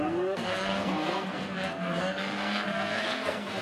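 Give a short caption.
Several banger racing cars' engines revving over one another, their pitch rising and falling continually as the cars race round the track.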